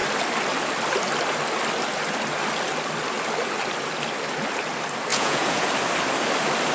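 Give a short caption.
Shallow forest stream flowing over rocks: a steady rush of running water.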